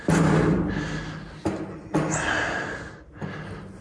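A 15 mm copper pipe being bent in a hand lever pipe bender as its handles are pulled together: a sharp, loud sound a moment in, then three more, each fading over about a second.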